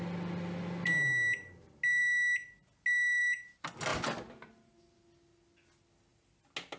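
Microwave oven running with a low hum that winds down, then three high beeps about a second apart signalling that cooking is done. The door then opens with a loud clunk, and a couple of faint clicks follow near the end.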